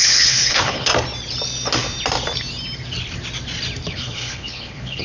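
Instant Pot pressure cooker's steam-release valve hissing loudly as the last of the pressure vents after a natural release, fading out within the first second. Then a few sharp clicks and knocks as the lid is twisted open and lifted off.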